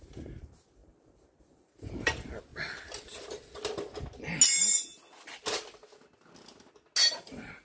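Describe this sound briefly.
Metal hand tools being handled against the front suspension parts: a wrench and other tools clink and knock in a string of separate sharp clinks.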